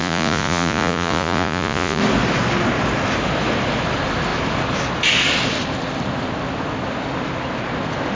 BG SaSc Truck Trailer Passes Speed Pass Passing Berlin
Truck Trailer Passes Speed Pass Passing Berlin.
Berlin, Pass, Passes, Passing, Speed, Trailer, Truck